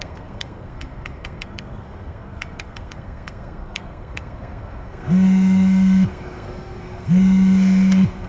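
Smartphone touchscreen keyboard clicking as a message is typed: a quick, uneven run of small taps. Then the phone buzzes twice, a steady buzz about a second long each time with a second's gap, as a call comes in.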